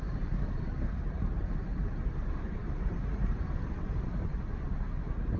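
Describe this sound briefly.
Steady cabin noise of a Mazda car driving on a wet road: an even low rumble of tyres and road, with no clear engine note.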